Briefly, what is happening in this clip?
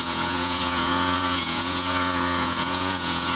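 Backpack brush cutter's petrol engine running steadily while its blade cuts grass.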